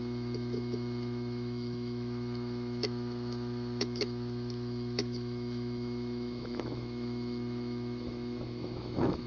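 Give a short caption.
A hard drive with physical damage to its disk assembly running with a steady buzz and a few sharp, irregular clicks.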